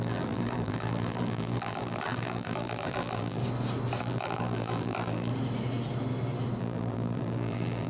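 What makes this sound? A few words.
metal cutting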